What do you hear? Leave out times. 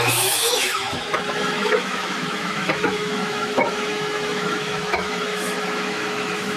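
Wooden square stock being handled and positioned at a miter saw, with scattered clicks and knocks over a steady machine hum.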